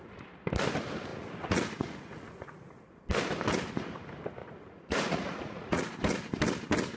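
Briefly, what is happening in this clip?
150-shot consumer firework cake (Pangu Fireworks Garden Party 1) firing in rapid volleys: sharp bangs of bursting shells, often several in quick succession, each trailing off as the next fires.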